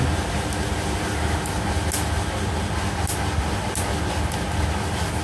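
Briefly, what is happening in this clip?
Sharp plastic clicks, about half a dozen spread irregularly, as the keyboard of an Asus X441BA laptop is prised loose from the latches of its top case, over a steady low hum.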